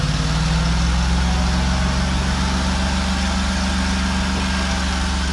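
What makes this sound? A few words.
dump truck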